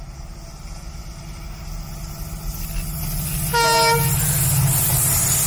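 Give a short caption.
WDP-4D diesel locomotive approaching: its engine rumbles low and grows steadily louder.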